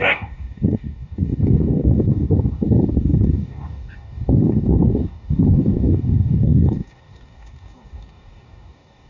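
A small dog growling in play, in rough stretches of a second or two, with a short high yelp about half a second in.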